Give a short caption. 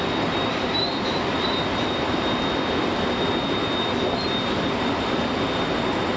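Rapid Marine Liner electric multiple unit (JR 5000 series with 223 series cars) running steadily along the track: a continuous rumble of wheels on rail and running gear, with a thin steady high whine.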